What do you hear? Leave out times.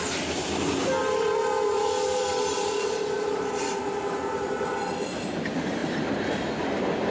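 A diesel locomotive's multi-chime air horn sounds a chord.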